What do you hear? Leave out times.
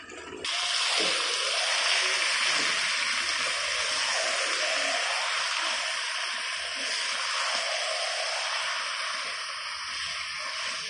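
Chicken pieces and potato chunks sizzling in hot oil and spice paste in a steel wok, stirred with a metal spatula.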